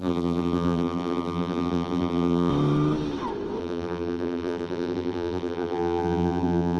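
1972 Suzuki T125 Stinger's two-stroke twin engine running under way. Its note drops once about three seconds in as it changes gear, then holds steady.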